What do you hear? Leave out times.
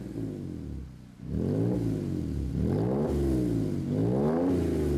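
Mercedes-Benz W212 E-Class engine revved through an Eisenmann aftermarket exhaust with the car standing still.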